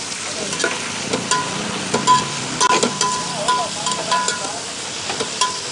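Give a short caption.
About a kilo of sliced onions with crushed dry chilli and garlic sizzling in hot oil in a large metal pot. A flat metal spatula stirs and scrapes them, knocking against the pot so that it briefly rings.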